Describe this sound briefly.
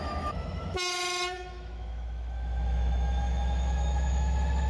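Renfe Class 334 diesel-electric locomotive pulling a Talgo train away from a station: a heavy low engine rumble with a whine that climbs slowly and steadily in pitch as the train gathers speed.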